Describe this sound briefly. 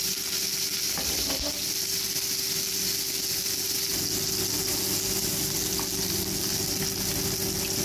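Chicken keema kababs sizzling in a few spoonfuls of oil in a nonstick frying pan over a low flame: a steady frying hiss.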